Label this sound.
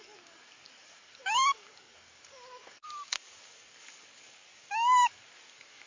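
monkey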